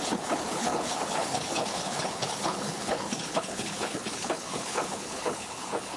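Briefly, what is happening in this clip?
LMS Stanier 8F steam locomotive No. 48624 passing with a train of coaches, steam hissing.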